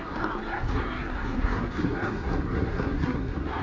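Wind buffeting the microphone in a steady low rumble, with distant, indistinct shouts from players and spectators on a football pitch.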